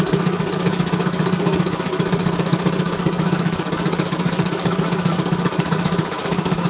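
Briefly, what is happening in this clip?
CNY E900 computerized embroidery machine stitching: a steady, fast needle chatter over the hum of its motor, briefly dropping a few times.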